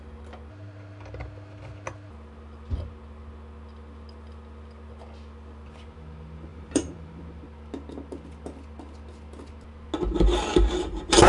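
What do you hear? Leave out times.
Small metal parts of an SA-26 submachine gun being handled and fitted together by hand during reassembly: scattered light clicks and clinks.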